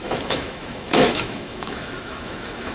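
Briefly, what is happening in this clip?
Small plastic clicks and taps from hands fitting the internal wire connectors and shell parts of a gaming mouse.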